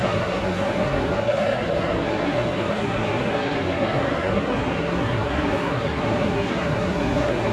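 Jet airliner engines running at idle on the apron and taxiway: a steady rushing drone with a constant mid-pitched whine held over it.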